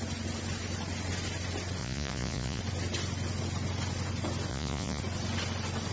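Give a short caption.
Diesel-driven mobile impact crusher plant running: a loud, steady engine drone under the rough noise of the crusher working.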